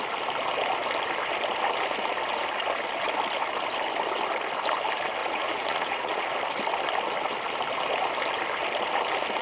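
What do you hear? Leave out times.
Small woodland stream pouring over a low step between stones, a steady, even rush of running water.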